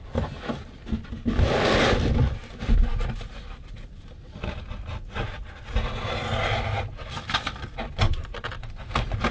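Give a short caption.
Utility knife drawn through 1.2 mm vegetable-tanned leather in long scraping cuts, the hide rustling against the cutting mat.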